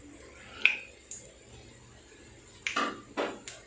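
Light clinks and knocks as whole spices are tipped from a plastic lid into a pot of oil: one sharp ping about a second in, then a few short knocks near the end.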